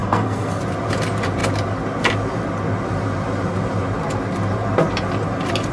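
Unpacking handling noises from a brazing torch kit: a plastic bag crinkling, and brass hose fittings and metal torch parts clicking and knocking against a cardboard box and a wooden bench. A few sharp knocks stand out, about two and five seconds in, over a steady low hum.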